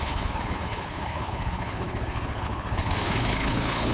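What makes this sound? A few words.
sawmill engine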